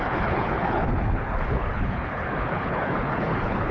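Steady rushing noise of wind and driving rain on the microphone, with sea spray, aboard a fishing boat at sea.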